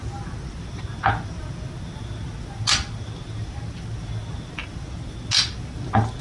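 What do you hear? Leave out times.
Toy play-food pieces and a wooden toy knife clicking and tapping against a wooden cutting board as the toy fruit is handled, pressed together and cut apart.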